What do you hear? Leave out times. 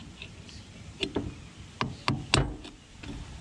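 Irregular sharp metal clicks and taps of a hooked tool picking and prying at an old Allis-Chalmers D14 axle seal in its hub, trying to catch the seal's lip and pop it out.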